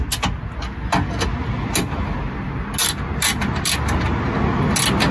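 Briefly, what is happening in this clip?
Hand ratchet clicking in quick runs of strokes with short pauses between them, tightening the fog light mounting bolts.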